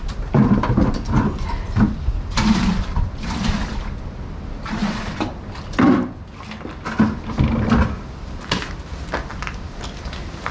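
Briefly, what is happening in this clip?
Irregular rustling, scraping and knocks as dry mortar mix is scooped out of its paper bag into a plastic bucket.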